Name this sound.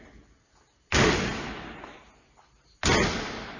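ball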